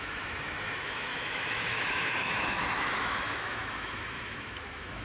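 A vehicle passing on wet asphalt: a tyre hiss that swells to its loudest about halfway through, then fades away.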